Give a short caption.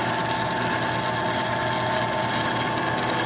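Skil 3386 bench band saw running, its 1/4-inch 6 TPI blade cutting through high-density foam: a steady hum with a constant hiss over it.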